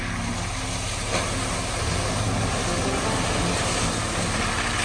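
Chevrolet Colorado ZR2 pickup driving through a muddy puddle: its engine runs under a rush of water and mud splashing from the tyres, swelling from about one and a half seconds in.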